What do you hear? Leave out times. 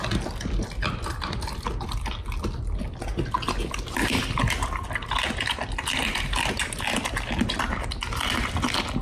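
A pit bull chewing a raw duck wing fed by hand, its teeth crunching through the bone and skin in quick, irregular crunches and wet clicks.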